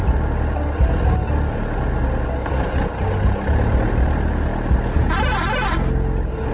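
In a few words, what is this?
truck engine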